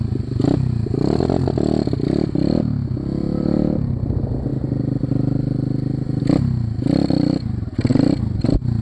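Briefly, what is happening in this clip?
Orion AGB29 125cc pitbike engine running with the choke still on, revving up and down under the rider with clattering from the bike.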